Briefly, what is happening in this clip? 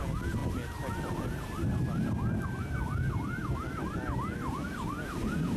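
Emergency vehicle sirens, several at once.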